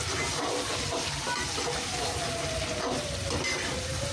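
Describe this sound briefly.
Metal ladle stirring a thick tamarind and brinjal gravy in a pan on the stove, clinking and scraping against the pan over a steady sizzle as the gravy cooks down.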